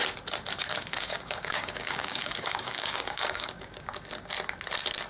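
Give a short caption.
Foil Yu-Gi-Oh booster pack wrapper crinkling and crackling irregularly in the hands as it is torn open.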